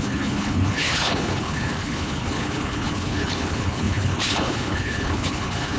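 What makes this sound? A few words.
truck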